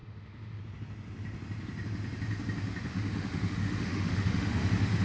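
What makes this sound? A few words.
train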